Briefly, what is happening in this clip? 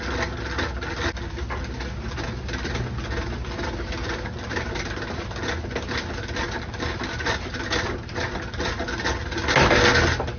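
Harbor Breeze low-profile ceiling fan running with a steady hum and fast ticking, hit by thrown objects.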